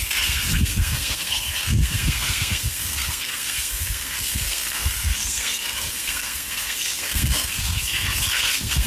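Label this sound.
garden hose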